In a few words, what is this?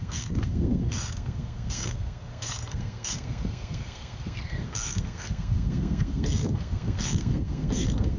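ratchet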